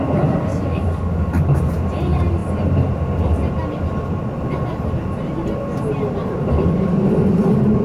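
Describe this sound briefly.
Keihan electric train running at speed, heard from inside the passenger car.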